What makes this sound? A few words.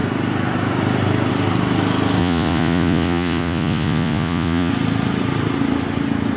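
engine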